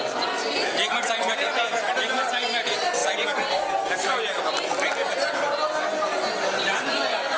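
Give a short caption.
Crowd chatter: many voices talking over one another at once, at a steady level with no pauses.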